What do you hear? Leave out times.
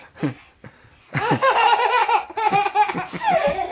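Baby laughing in long repeated fits of belly laughter, with short pauses between fits.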